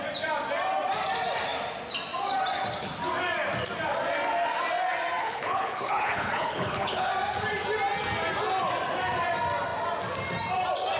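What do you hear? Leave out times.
Echoing gymnasium game sound: many overlapping voices of spectators and players calling out, with a basketball bouncing on the hardwood floor.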